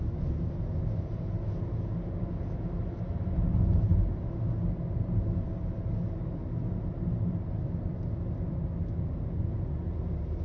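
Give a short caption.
Cabin noise of a moving Maruti Suzuki Baleno: a steady low engine drone with road rumble, swelling louder briefly a couple of times.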